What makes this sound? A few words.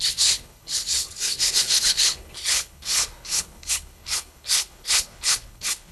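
rubbing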